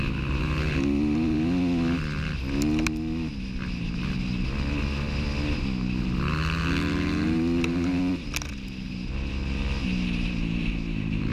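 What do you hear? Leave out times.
Dirt bike engine, close to a helmet-mounted microphone, revving up and dropping back again and again as the rider works the throttle and gears.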